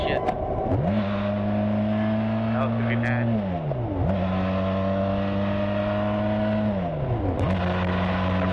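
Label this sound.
motorcycle engine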